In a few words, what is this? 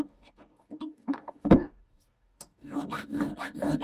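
metal file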